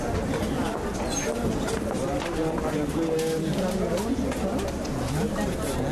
bratislava, market at zilinska street - market atmosphere VIII
9 October 2010, ~11:00